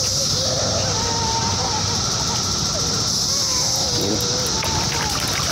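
Insects buzzing in a high, steady drone that swells and fades in waves, with faint whistled bird calls. A few light clicks come near the end.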